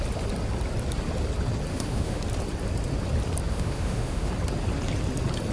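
Steady low rumbling noise with scattered faint crackles, like rain or a storm, with no clear tune or beat.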